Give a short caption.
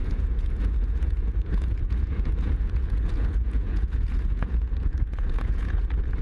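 Wind-driven heavy rain pelting a vehicle: a dense, constant patter of drops over a steady low rumble.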